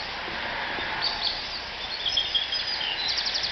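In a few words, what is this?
bird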